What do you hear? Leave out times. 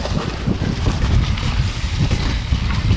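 Mountain bike ridden over a rough dirt forest trail, picked up by a handlebar-mounted camera: a steady low rumble from the tyres and frame, with frequent rattling knocks as the bike goes over roots and bumps.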